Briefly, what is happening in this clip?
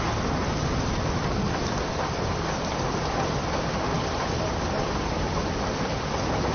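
Steady rain falling, a dense even hiss with fine drop ticks.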